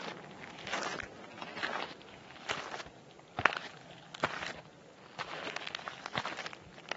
Soundscapes > Nature
Pasos Gravilla / Footsteps Gravel
Footsteps on gravel, walking near the beach Mirasol, Chile Recorded with: Tascam DR100 MK-II , Sound Devices 302 Mixer, Sennheiser MKH 416
footsteps, chile, walking